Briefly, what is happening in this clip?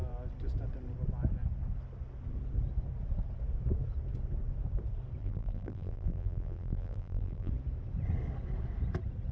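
Wind rumbling on the microphone over choppy water around a small boat, with a steady low hum underneath.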